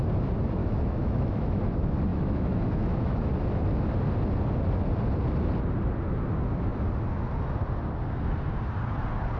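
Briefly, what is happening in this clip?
Steady tyre roar and wind rush from a 2012 Jeep Wrangler JKU on 40-inch tyres driving on pavement, with wind buffeting a camera mounted outside by the front wheel.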